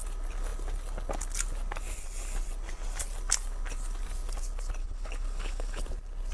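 Close-miked chewing of egg tart: irregular soft crackles of pastry and wet mouth clicks, over a steady low hum.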